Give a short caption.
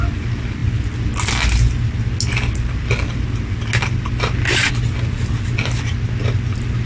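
Close-up mouth sounds of chewing and biting crispy breaded fried chicken: irregular wet crunches.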